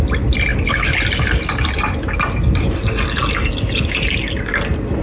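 Coffee poured from a glass coffee-maker carafe into a ceramic mug: a faint, splashing trickle with a few small clicks.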